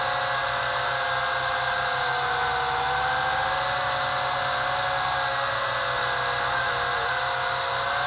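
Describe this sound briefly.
WLtoys V262 quadcopter's motors and propellers whining steadily in flight, the pitch wavering slightly with the throttle.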